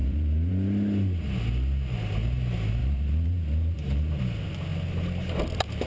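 A 4x4 truck's engine revving up and down several times as it crawls over a rough trail, then running steadily. About five and a half seconds in come a few sharp clicks as branches brush against the truck.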